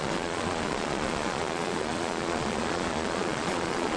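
Mountain torrent rushing over boulders: a steady, unbroken wash of white water.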